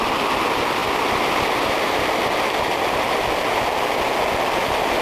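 Water rushing and splashing steadily over rocks in a fast-flowing stream: water escaping from the Sierra de Abdalajís aquifer, a sign of how much is still being lost.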